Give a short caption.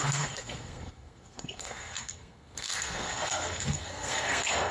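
Plastic cheese-stick wrapper crinkling and rustling as it is peeled and handled, with small clicks.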